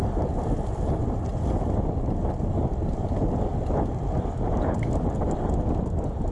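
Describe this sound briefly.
Wind buffeting the microphone, a loud, steady low rumble with a few faint clicks above it.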